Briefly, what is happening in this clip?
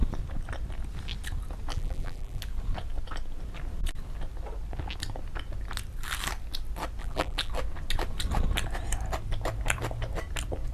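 Close-miked mouth sounds of eating palak paneer and rice by hand: wet chewing and smacking with frequent small clicks, broken by a few louder crunches.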